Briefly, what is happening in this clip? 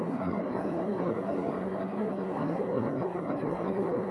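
Bell UH-1M Huey helicopter's turbine engine and main rotor running at takeoff power, heard from inside the open cabin: a steady, heavy rotor and engine noise with a faint turbine whine drifting slowly in pitch.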